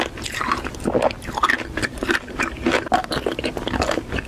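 Close-miked ASMR eating: teeth biting and crunching through small, hard, multicoloured candy pellets coated on a stick, a quick irregular run of crisp crunches and mouth clicks.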